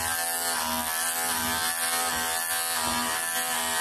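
Wahl professional electric pet clippers running steadily as the blade works under tight mats in a long-haired cat's coat, their hum dipping slightly in pitch now and then.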